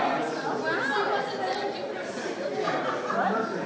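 Indistinct chatter: several voices talking at once, none of them clear enough to make out.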